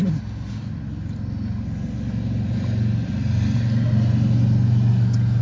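A motor vehicle's engine giving a low, steady hum that grows louder over a few seconds and then holds, heard from inside a car.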